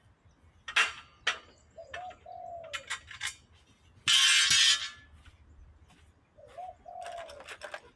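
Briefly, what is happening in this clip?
A dove cooing over and over in short repeated calls, with scattered metallic clicks and knocks of hand tools and hardware.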